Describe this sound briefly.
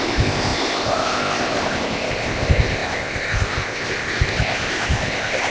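Surf washing on a sandy beach, a steady rush, with wind gusting on the microphone in uneven low rumbles.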